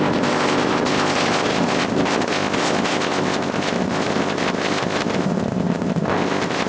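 A 36-foot Skater catamaran powerboat running fast, its engines and the rush of wind and water making one loud, steady roar, with wind buffeting the microphone in the open cockpit.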